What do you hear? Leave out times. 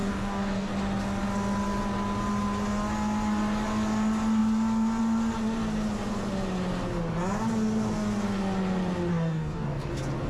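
Race car engine heard from inside the cabin, running hard at high revs.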